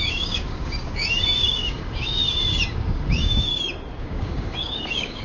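Black kites calling overhead: repeated high, quavering whistled calls, about one a second, over a low rumbling noise.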